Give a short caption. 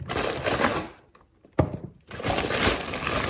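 Clear plastic packaging bags crinkling and rustling in irregular bursts with short pauses, as plastic storage containers are unwrapped from them.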